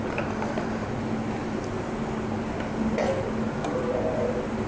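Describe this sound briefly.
Sliced onions sizzling in oil in a steel kadai as they fry to brown, while a steel ladle stirs them, scraping and ticking against the pan.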